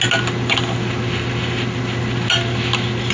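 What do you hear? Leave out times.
Scattered light clicks and ticks of small metal trigger parts and a tool against a Remington Nylon rifle's nylon stock as the disconnector springs are worked loose, over a faint steady hum.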